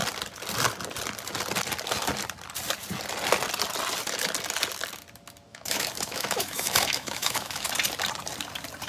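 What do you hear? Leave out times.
Plastic instant-noodle packaging crinkling and tearing open, with dense sharp rustles through roughly the first two-thirds.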